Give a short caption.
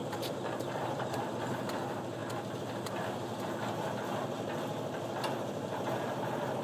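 Engine-driven concrete mixer running steadily, with a fast rattling churn and scattered light clicks.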